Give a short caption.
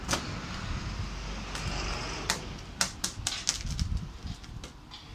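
Packing tape on a cardboard box being slit and torn open with a pointed hand tool: sharp taps and scrapes of the tool on the tape and cardboard.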